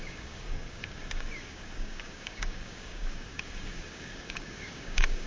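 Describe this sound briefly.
Wind buffeting the microphone in irregular gusts over a steady hiss of surf, with scattered faint clicks.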